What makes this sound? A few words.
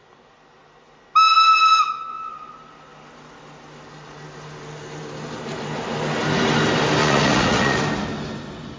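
train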